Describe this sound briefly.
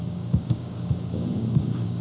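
Steady low electrical hum, with scattered light clicks and knocks at irregular intervals.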